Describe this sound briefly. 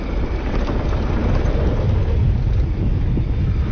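Mountain bike descending a dirt trail: a constant low rumble of wind buffeting the microphone over tyre noise on the dirt, with scattered knocks and rattles from the bike over bumps.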